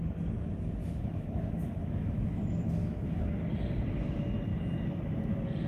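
Subway station ambience on an empty underground platform: a steady low rumble of trains and machinery. Faint, steady high whines come in about halfway through.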